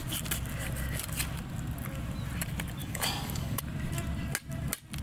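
Cleaver chopping through an animal's head and bone on a wooden chopping block: scattered short chops, then several hard, sharp strikes in the last second and a half.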